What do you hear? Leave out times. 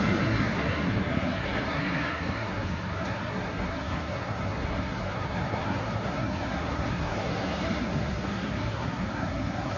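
Road traffic: a steady hum of passing cars.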